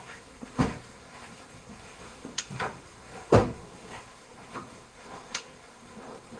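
Scattered metal clicks and knocks of a choke key screwing choke tubes back into a shotgun's barrels, with the loudest knock about three seconds in.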